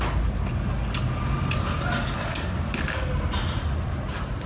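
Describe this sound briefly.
Close-up eating of grilled fish.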